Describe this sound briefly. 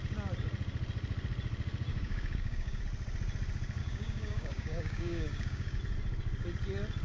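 Motor scooter ride with wind rushing over the microphone and the engine running underneath.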